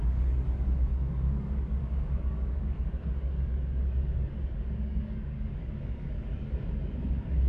Koluszki, Poland - viaduct
Under the viaduct, 3rd World Listening Day.
18 July 2012